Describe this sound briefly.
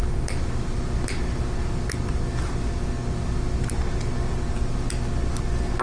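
Scissors snipping the excess copper braid of LMR600 coaxial cable.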